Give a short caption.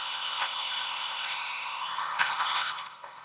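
Sound-fitted Dapol Manor model steam locomotive standing, its DCC sound decoder playing a steady steam hiss through the model's small speaker.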